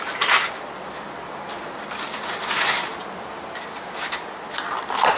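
Small steel fishing hooks clicking against each other and the rustle of their plastic box as three hooks are picked out by hand and laid down, with a sharp click near the end.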